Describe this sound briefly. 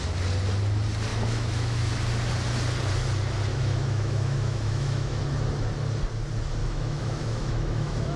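Motorboat under way at speed: a steady engine drone that creeps slightly up in pitch, under rushing water from the wake and heavy wind noise on the microphone.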